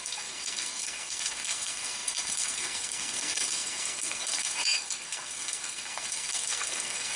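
Chicken frying in a pan, a steady sizzle with small crackles. A single sharp click about four and a half seconds in.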